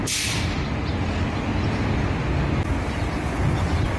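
Steady low outdoor rumble, with one short, sharp hiss about a third of a second in.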